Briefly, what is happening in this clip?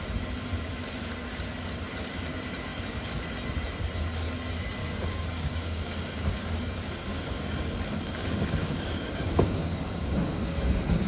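Cable-hauled funicular railway car rumbling along its rails as it approaches, growing louder as it nears.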